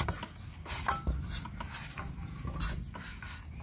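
Hands kneading tapioca-starch dough in a stainless steel bowl: the dough rubs and presses against the metal, with a few sharper knocks about a second in and near three seconds.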